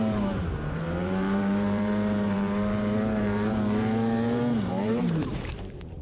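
Snowmobile engine running hard at a steady pitch, dipping briefly about half a second in; near the end the revs waver and the engine cuts out about five and a half seconds in. Then scuffing and a couple of sharp knocks as the sled tips over in deep snow.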